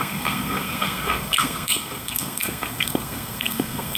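A person chewing a small crisp heart-shaped biscuit, with a few faint short crunches spread through the chewing.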